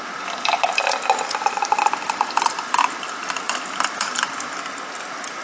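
Light clinks and scrapes of a blender jar against a glass as a thick smoothie is poured out, with the wet slop of the smoothie. The clinks come in a quick scattered run for a few seconds and then stop.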